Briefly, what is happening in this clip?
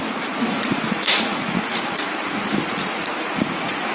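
Small carving knife nicking into firm watermelon rind: a scatter of short, crisp ticks.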